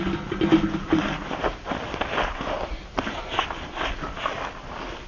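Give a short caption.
Hands scrubbing shampoo lather through a horse's wet mane, a dense run of wet, crackly squishing and rubbing, with scattered knocks.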